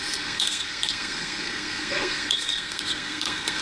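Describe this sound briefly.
Several sharp, separate clinks of crockery and cutlery: a ceramic mug and a metal fork and spoon knocking against a plate.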